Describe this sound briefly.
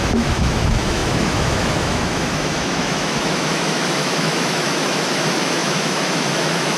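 Waterfall rushing steadily, with water pouring down over boulders into a pool.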